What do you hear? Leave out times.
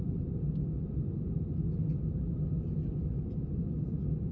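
Airbus A319-111's CFM56-5B engines idling, heard inside the cabin as a steady low rumble and hum, with a few faint clicks.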